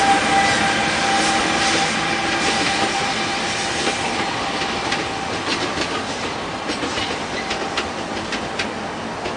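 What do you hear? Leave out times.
A New Jersey Transit electric train of Multilevel coaches pulls away, and its running noise fades.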